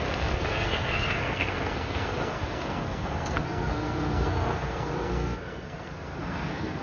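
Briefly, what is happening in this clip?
Motorcycle engine running and wind rushing over the microphone while riding.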